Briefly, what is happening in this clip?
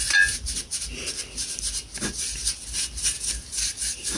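A bristle brush dabbing and stroking liquid onto a sandblasted metal seed planter wheel, with scattered clicks and knocks of the brush and wheel against metal. After a short break near the two-thirds mark, the blackened wheel rim is rubbed by hand in a steady rasping scrub, with one sharp knock in it.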